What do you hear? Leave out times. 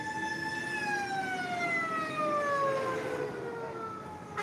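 Fire engine sirens over street traffic.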